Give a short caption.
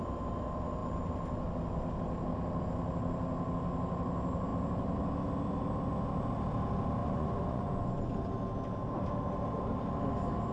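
MAN NL 263 low-floor city bus running in service: its six-cylinder diesel engine and drivetrain hum steadily, the pitch shifting a few times as the engine speed changes. A faint high whine wavers above it.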